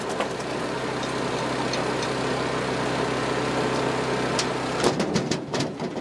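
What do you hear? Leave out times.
Large gasoline-engined trailer-mounted wood chipper running steadily while branches are fed in and shredded, with noisier stretches of chipping over the engine's steady hum.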